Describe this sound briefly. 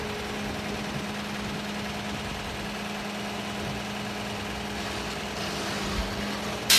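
Garbage truck's diesel engine idling.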